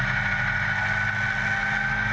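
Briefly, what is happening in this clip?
Yamaha XJR1300 inline-four motorcycle engine of a Legend Car, heard from inside the cockpit, running hard at high revs on track.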